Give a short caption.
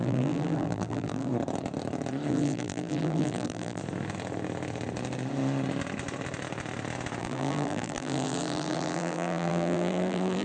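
Mitsubishi Lancer Evolution X rally car's turbocharged four-cylinder engine revving hard and changing gear.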